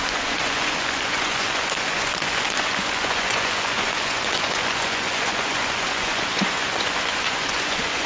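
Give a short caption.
Light steady rain falling, an even hiss of rain with single drops splashing sharply now and then.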